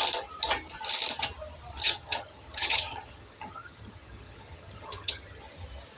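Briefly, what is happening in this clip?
Irregular metallic clicks and taps of a small hand tool tightening a threaded fitting on brass gas-burner pipework, some coming in quick clusters of several clicks.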